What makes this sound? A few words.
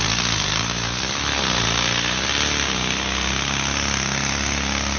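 tractor engine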